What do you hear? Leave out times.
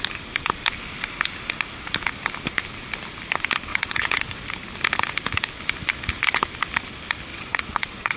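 Heavy rain with raindrops hitting the camera directly, heard as irregular sharp ticks and taps over a hiss of rain falling on the wet street.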